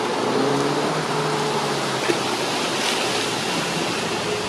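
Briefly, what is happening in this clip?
Steady rushing outdoor ambience.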